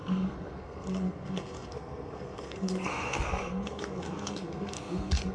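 Sealed foil trading card packs being picked up and handled: light rustling and small clicks, with one sharp tap about five seconds in.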